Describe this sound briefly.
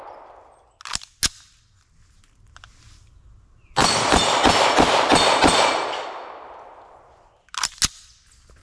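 Rapid strings of 9mm pistol fire from a ported CZ Shadow 2 Compact.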